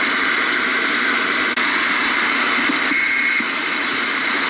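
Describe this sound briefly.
Ranger RCI-2995DXCF radio's speaker giving off loud, steady receiver static with the squelch open while the frequency knob is turned across the band.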